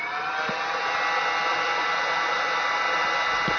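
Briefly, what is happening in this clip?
Homemade lathe spindle driven by a washing-machine brushless DC motor spinning up with a rising whine, running steadily with several whining tones over a hiss.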